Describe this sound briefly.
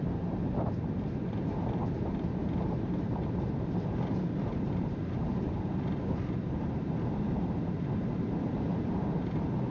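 Harbour ferry underway: a steady low drone of its engine mixed with the rush of water.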